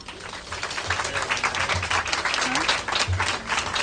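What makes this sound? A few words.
applause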